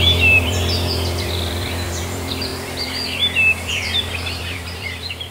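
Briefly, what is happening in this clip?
Background track of chirping birdsong over a low steady hum, fading out gradually.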